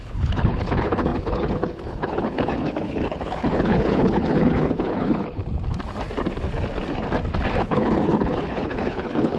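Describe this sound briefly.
A mountain bike descending rough, rocky dirt singletrack, heard from the rider's helmet camera: tyres rumbling over dirt and stones, with constant knocks and rattles from the bike over the rough ground and wind buffeting the microphone.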